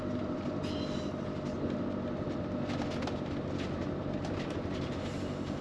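Motorhome on the move, heard from inside the cab: a steady engine and road drone with occasional small clicks and rattles.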